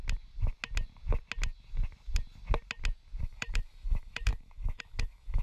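Regular thumps and clicks, about three a second: a handheld GoPro and its housing knocked and jostled with each stride as it is carried along on foot.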